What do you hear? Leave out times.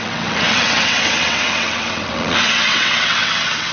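Union Pacific 844, a 4-8-4 steam locomotive, pulling away slowly.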